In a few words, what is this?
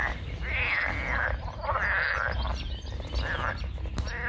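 frog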